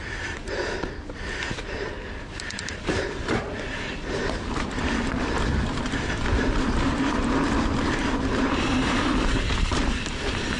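Polygon Siskiu T7 mountain bike riding down a dirt trail. It starts with scattered clicks and rattles. From about halfway, a rush of tyre and wind noise builds as it gathers speed, with a few sharp knocks near the end.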